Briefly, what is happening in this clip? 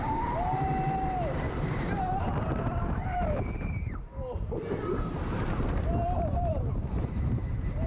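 Heavy wind buffeting the microphone as a swinging amusement-park thrill ride carries the riders through the air. Riders' drawn-out yells and screams come over it again and again.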